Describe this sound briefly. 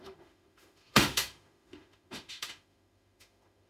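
Clicks and knocks of parts and cables being handled inside the open sheet-metal chassis of a flat-screen TV being taken apart.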